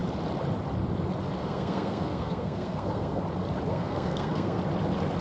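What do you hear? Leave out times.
Wind on the microphone making a steady low rush, with the wash of choppy sea water.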